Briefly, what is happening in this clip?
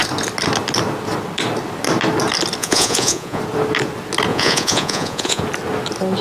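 Poker chips clicking as players handle their stacks at the table: a scatter of quick, light clicks at an uneven pace.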